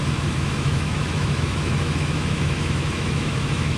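Ford Explorer's 4.0-litre SOHC V6 idling steadily, heard from beneath the vehicle, kept running while the 5R55S transmission self-levels its fluid.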